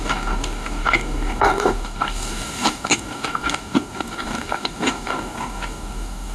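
Close-miked mouth sounds of a person chewing the last bite of a red caviar sandwich: a run of soft wet clicks and smacks, with one sharper click a little under one and a half seconds in.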